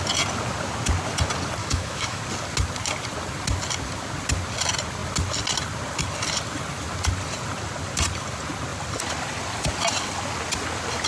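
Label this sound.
knocks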